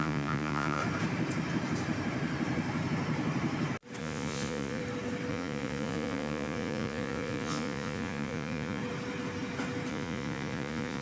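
Steady low rumbling background noise. It cuts out abruptly for a moment about three and a half seconds in, then carries on with a steady hum added on top.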